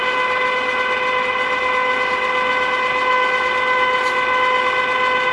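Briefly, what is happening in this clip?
A small electric motor in a chocolate waterfall fountain machine gives a steady, high-pitched whine at one unchanging pitch as it drives the flowing chocolate.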